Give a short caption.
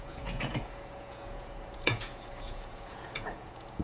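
A metal fork tapping and scraping on a griddle while noodles are stirred and lifted, with a few sharp clicks.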